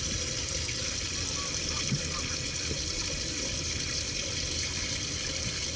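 Steady low rumble of wind and lapping water, with one faint click about two seconds in.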